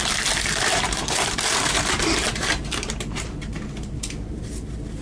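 Crinkling and tearing of a trading-card pack's foil wrapper being handled, dense for about three seconds and then dying away to near silence.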